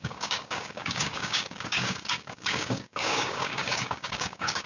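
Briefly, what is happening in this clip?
Two people eating rice and chicken curry with their hands: irregular wet chewing and lip-smacking, with fingers mixing rice against steel plates.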